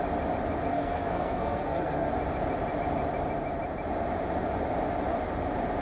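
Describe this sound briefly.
Climate-control blower running steadily on AC inside the cabin of a 2000 Jaguar XJ8, over the low steady sound of its V8 engine.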